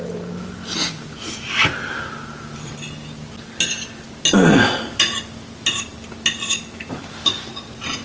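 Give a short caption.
Breathing and sniffing from people suffering the burn of very spicy food.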